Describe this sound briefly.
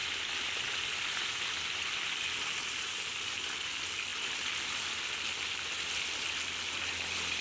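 Hot oil sizzling steadily around giant trevally steaks frying in an aluminium wok.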